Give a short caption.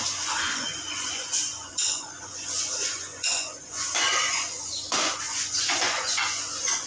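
A metal spatula clinking and scraping against a flat frying pan as a paratha is turned.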